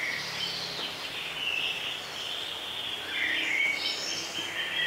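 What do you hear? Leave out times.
Woodland songbirds singing: a steady run of short, varied high phrases with jumps in pitch, one after another.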